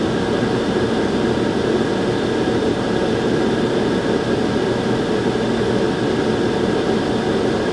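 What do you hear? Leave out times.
Steady blowing hiss of a hot air rework station heating a freshly placed solder ball on a GPU memory pad so that it reflows. The airflow holds constant, with a faint steady whine above the rushing air.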